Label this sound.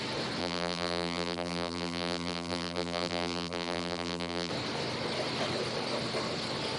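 train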